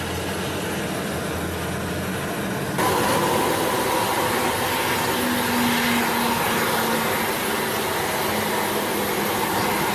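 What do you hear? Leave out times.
Boeing 737 jet engines at high thrust on a wet runway: a steady dense noise with a faint whine that rises slowly. It is preceded by two shorter, quieter clips of jet airliner engine noise.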